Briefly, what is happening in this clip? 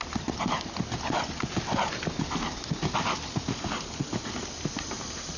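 Warmblood-cross horse cantering on arena sand under a rider.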